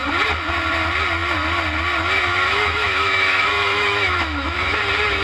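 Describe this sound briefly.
Kart cross buggy's motorcycle engine heard onboard, revving up and dropping back again and again as it accelerates out of and brakes into the corners of a dirt track, over a constant deep rumble.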